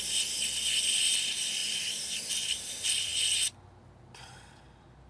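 Aerosol can of carburetor cleaner spraying in one long, steady hiss that cuts off sharply about three and a half seconds in. A brief, fainter spurt follows about half a second later. The cleaner is being sprayed into a NOx sensor's orifice to clear out remaining carbon.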